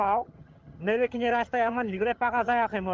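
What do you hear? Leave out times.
A person's voice in short phrases with drawn-out, wavering notes.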